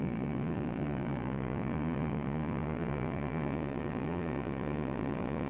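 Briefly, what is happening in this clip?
Vehicle engine idling steadily, heard from underneath close to the exhaust manifold and Y-pipe joint. Some exhaust leak noise is still there, which the owner places at the other side's unrepaired manifold joint.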